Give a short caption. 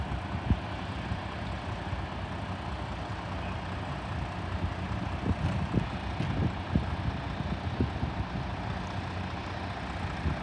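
An engine idling steadily with a low rumble, with a few brief low thumps along the way.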